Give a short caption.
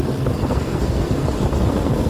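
Steady low rumble of a moving vehicle heard from inside, with wind blowing on the microphone.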